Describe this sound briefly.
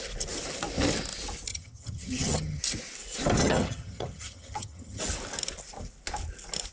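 Irregular clicks, knocks and rubbing of a ratchet bar working an engine turning tool as a Caterpillar 3406B diesel is barred over by hand.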